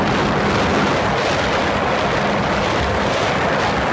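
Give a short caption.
Sea-Doo RXT-X 260 RS jet ski's supercharged Rotax three-cylinder engine idling low and steady.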